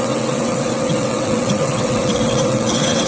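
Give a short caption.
Metal lathe running with a motorcycle magneto flywheel rotor spinning in the chuck, a steady hum.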